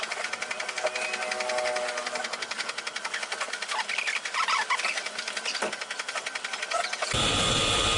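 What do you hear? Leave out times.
A4 DTF printer mechanism running.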